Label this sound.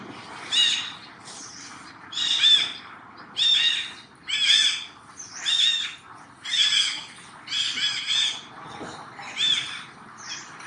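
bird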